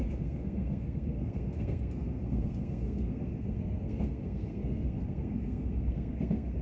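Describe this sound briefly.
Mugunghwa-ho passenger train running along the line: a steady low rumble of the wheels on the rails, with a few faint clicks.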